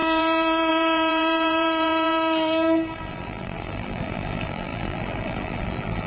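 Horn of a WAG-9 electric locomotive sounding one long, steady chord that cuts off about two and a half seconds in. It is followed by the rushing rumble of the train's wheels on the track as it passes.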